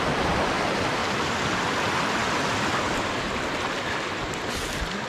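Shallow rapid in a rocky stream: water rushing steadily over and between the rocks, easing off a little near the end.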